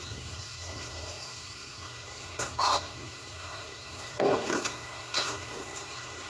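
Sliced onions sizzling in hot mustard oil in a steel pot, a faint steady hiss. A few sharp knocks of a stirring spoon against the pot come about two and a half, four and five seconds in.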